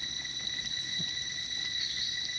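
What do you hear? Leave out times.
Insects droning steadily in one unbroken high tone.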